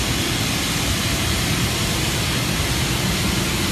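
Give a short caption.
TriMet MAX light-rail train rolling slowly past at close range.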